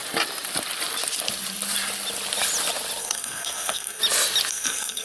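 A heap of freshly netted small fish, mostly minnows, wriggling and slapping on a net as hands rummage through them: faint scattered wet patters and small clicks, with one sharper click about three seconds in.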